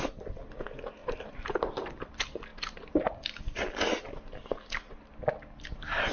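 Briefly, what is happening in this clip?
Close-miked eating sounds: biting and chewing spicy grilled lamb ribs, with crunchy bites coming at irregular intervals.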